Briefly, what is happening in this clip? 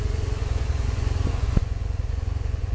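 BMW F800S's 798 cc parallel-twin engine idling steadily.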